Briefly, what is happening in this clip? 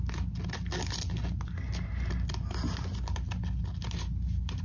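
Clear soft plastic card sleeve crinkling and rustling, with many small irregular crackles, as a trading card is worked into it by hand.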